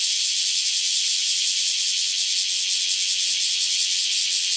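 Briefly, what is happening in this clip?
Chorus of cicadas.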